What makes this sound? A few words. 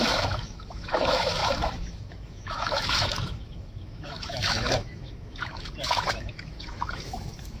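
wading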